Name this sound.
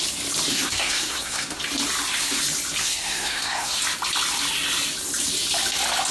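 shower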